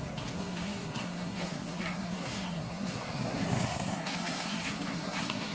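Shih Tzu puppies playing and tussling on a hardwood floor: claws scrabbling and tapping on the wood, with small dog play noises and a louder moment about three seconds in. A steady low hum runs underneath.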